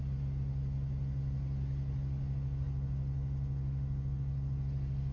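Steady low drone of a vehicle's engine and tyres heard from inside the cabin while driving on a snow-covered road.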